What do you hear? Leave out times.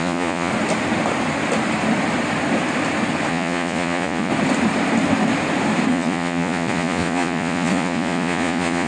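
Steady rain falling: an even hiss with scattered small drip ticks.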